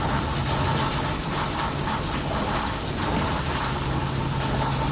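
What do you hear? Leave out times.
Spatula scraping thick pecan batter out of a glass mixing bowl into a loaf pan, soft and faint, over a steady hiss.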